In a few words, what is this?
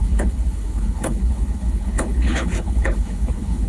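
ticking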